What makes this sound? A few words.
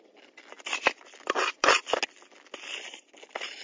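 footsteps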